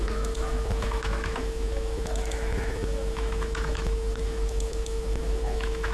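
Computer keyboard keys clicking in short, irregular runs of keystrokes, over a steady hum.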